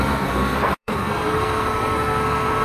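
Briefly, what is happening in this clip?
Front-loader garbage truck running and working its hydraulic arms to pick up a dumpster.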